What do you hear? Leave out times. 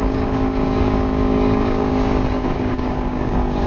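Yamaha YZF-R3's 321 cc parallel-twin, fitted with an Akrapovič full exhaust, running steadily at highway cruising speed under heavy wind noise.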